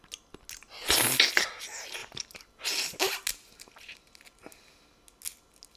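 Close-miked mouth sounds of eating a baked "dynamite" mussel from its shell: soft wet chewing clicks, with two louder rushing bursts about a second and a half and two and a half seconds in.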